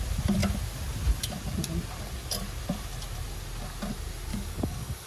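Scattered light clicks and knocks from handling a small solar panel while positioning it against a wall, over a low rumble that drops away near the end.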